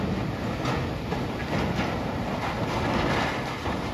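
A Cat long-reach demolition excavator pulling apart a building, with concrete and masonry rubble crashing and clattering down over a steady low rumble. The loudest crash comes about three seconds in.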